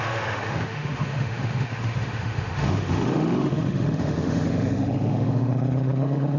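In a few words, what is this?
car engine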